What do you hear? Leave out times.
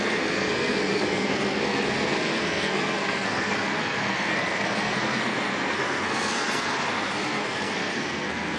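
Steady, loud vehicle noise, an even rumble and hiss.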